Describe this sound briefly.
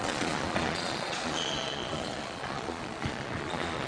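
Floorball game sounds in a sports hall: sports shoes squeaking briefly several times on the wooden floor, clicks of plastic sticks and ball, and players' voices over a steady din that echoes in the hall.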